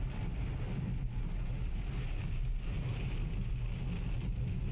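Inside a moving car in heavy rain: a steady engine and road rumble with the hiss of rain and tyre spray off the wet road.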